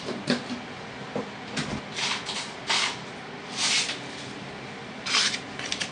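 Kitchen handling noises: a string of short knocks and rustles as containers are picked up, set down and put away, with a cupboard opening or closing among them.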